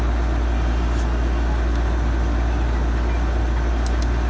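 Steady background noise: a low electrical hum under an even hiss, with a couple of faint clicks about three and a half seconds in.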